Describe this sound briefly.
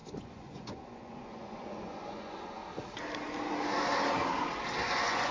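A tractor-trailer passing on a wet highway.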